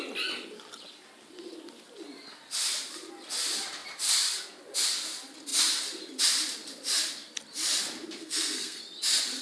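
A flock of Shahjahanpuri domestic pigeons cooing continuously in low, warbling tones. From about two and a half seconds in, short rustling hisses repeat roughly once or twice a second, louder than the cooing.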